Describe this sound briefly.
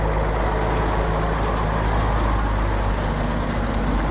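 Volvo F12 truck's six-cylinder diesel engine running as it manoeuvres with a drawbar trailer.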